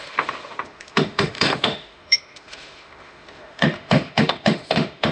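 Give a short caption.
Metal hand tools working on bolts.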